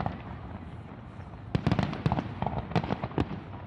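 Aerial firework shells bursting in sharp bangs: a few in the first half-second, then a rapid run of bangs about one and a half seconds in, and a few more near the end.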